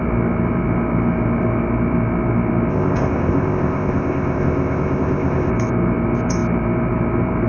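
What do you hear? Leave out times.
Steady electrical hum holding several tones, with about a dozen short, faint clicks of eating scattered through it.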